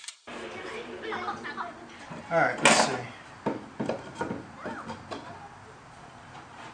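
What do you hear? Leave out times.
Table saw with a stacked dado blade running, cutting a half-lap notch in a thick wooden beam.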